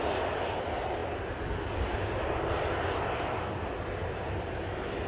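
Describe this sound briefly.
Rolls-Royce Trent 900 jet engines of a taxiing Airbus A380-841 running at low thrust: a steady rushing jet noise with a low rumble, swelling and easing slightly.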